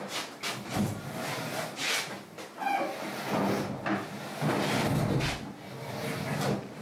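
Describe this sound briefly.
Front-loading washing machine being rocked and slid across a tiled floor: a run of short scrapes and knocks from its feet on the tiles.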